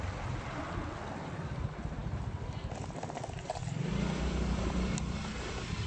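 Motorcycle engine running as it rides along, its note picking up about halfway through, with wind buffeting the microphone.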